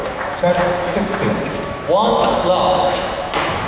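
Badminton racket strikes on a shuttlecock during a doubles rally, the loudest a sharp crack about three and a half seconds in, with a short shout from the court a little over two seconds in.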